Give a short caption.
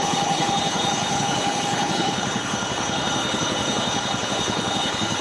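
Boeing CH-47 Chinook helicopter heard from inside the cabin while it hovers over a sling load.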